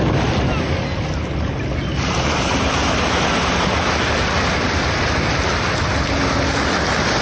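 Small Lake Ontario waves washing steadily onto a pebble beach, with wind buffeting the microphone.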